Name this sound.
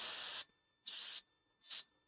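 aerosol spray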